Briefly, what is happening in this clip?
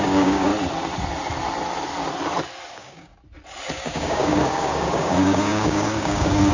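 A 21-volt NaTiddy 6-inch brushless cordless mini chainsaw cutting through a two-by-four board.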